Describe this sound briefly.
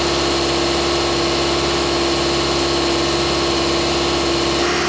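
Hyundai GDi four-cylinder engine running steadily at idle while STP direct-injection cleaner is drawn into its intake, a steady hum with a fixed tone.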